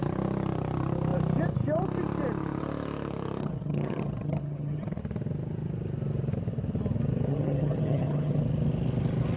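ATV engine running under load as the quad wades through deep, muddy water, with voices in the background.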